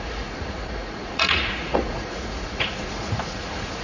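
Snooker balls striking: one sharp, ringing click of ball on ball about one and a half seconds in, then a few fainter knocks as the balls run on, over a hushed arena. This is the black being potted.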